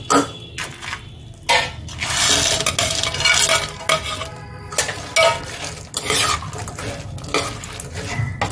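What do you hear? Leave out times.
Steel spatula scraping and knocking against a steel pan as fried gram-flour boondi is stirred through sugar syrup, with a few louder knocks along the way.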